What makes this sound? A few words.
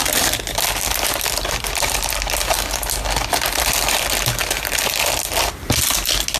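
paper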